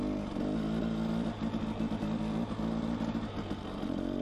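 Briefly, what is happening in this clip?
Dirt bike engine running at low speed, its revs rising and falling over and over as the throttle is worked.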